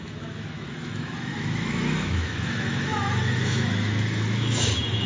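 A motor vehicle engine running and drawing closer, its low hum growing steadily louder over several seconds.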